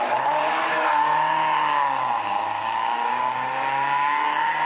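Engine of a classic Alfa Romeo coupé rally car running hard as the car passes and pulls away uphill, its note rising and falling with the throttle.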